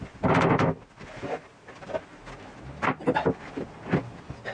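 Irregular knocks and bumps from a plywood desk being handled and shifted: a louder bump about half a second in, then a quick cluster of sharp knocks a couple of seconds later.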